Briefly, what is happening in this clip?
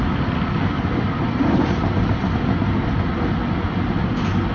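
Chizu Express HOT7000-series diesel multiple unit running at speed, heard from just behind the cab: a steady rumble of engine and wheels on rail, with a few sharp clicks.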